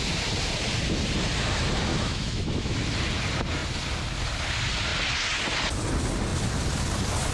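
Wind buffeting the microphone of a camera carried while snowboarding downhill, under a hiss of the board sliding and scraping over snow. The hiss swells and fades with the turns and drops back suddenly about six seconds in.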